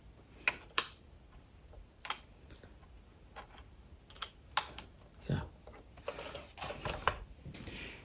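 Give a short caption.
Irregular light clicks and taps of plastic BlueBrixx clamp bricks as a brick-built model car is handled and parts are pressed on.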